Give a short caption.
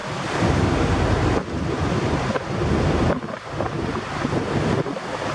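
Strong wind buffeting the microphone in gusts, over the wash of a rough, choppy sea.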